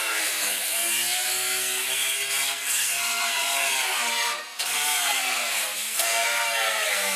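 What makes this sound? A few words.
angle grinder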